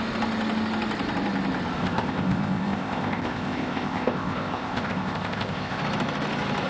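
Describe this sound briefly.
A large vehicle engine running steadily, its pitch stepping up and down a little.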